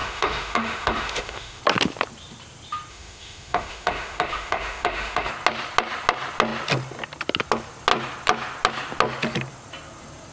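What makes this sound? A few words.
mallet and chisel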